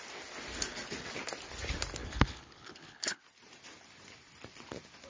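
Rain and dripping water pattering on wet rock, with scattered taps and knocks and one sharp knock about two and a half seconds in.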